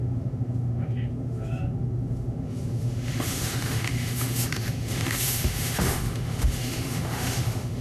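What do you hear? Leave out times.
Cardboard packaging being handled: a green card sleeve slid off a white cardboard box, rubbing and scraping with a few sharp knocks against the desk.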